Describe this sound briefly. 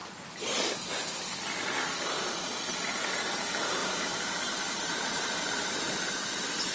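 Can of expanding spray foam dispensing through its straw nozzle.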